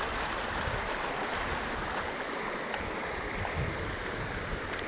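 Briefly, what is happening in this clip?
Shallow river water running over rock ledges and through small riffles: a steady, continuous rush.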